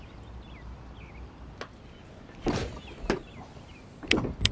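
A few sharp clicks and short knocks from a baitcasting rod and reel being handled, with a brief rush of noise about halfway through and the loudest cluster of clicks near the end.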